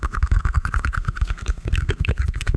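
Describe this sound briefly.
Close-miked fingertip scratching and tapping on a microphone's metal grille and on a plastic cap fitted over it: a dense, fast run of small scratches and taps.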